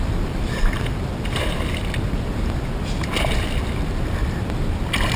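Fly line being stripped by hand in short pulls: a few soft swishes over faint water lapping against the boat.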